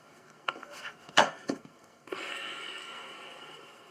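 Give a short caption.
Makeup products and tools clicking and clattering as they are handled and set down.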